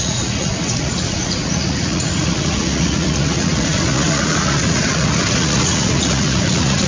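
Steady low rumble of road traffic, slowly growing louder.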